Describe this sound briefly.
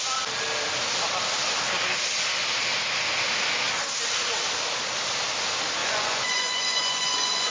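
Steady loud hiss with indistinct voices underneath.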